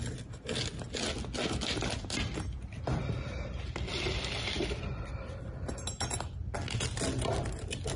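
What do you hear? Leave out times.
Rolling pizza-cutter wheel slicing through a baked pizza crust, crackling and scraping against the metal pizza pan. It comes in several passes with short pauses between the cuts.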